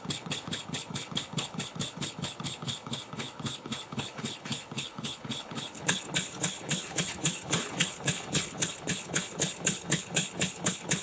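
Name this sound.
model steam engine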